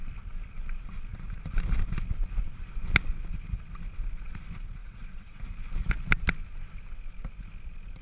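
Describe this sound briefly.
Mountain bike ridden over a rough grassy trail, heard from a camera mounted on the handlebars. There is a steady low rumble, with frequent sharp knocks and rattles as the bike bounces over bumps.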